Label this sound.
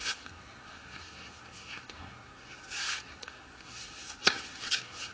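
tennis serve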